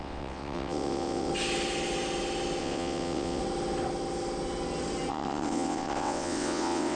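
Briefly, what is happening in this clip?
Odakyu 4000-series electric train's Mitsubishi IGBT-VVVF inverter and six-pole induction motors whining as it pulls away, with wheel and rail noise.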